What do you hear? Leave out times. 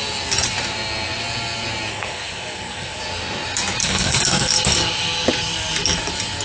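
Plastic K'nex crossing-arm lift mechanism working.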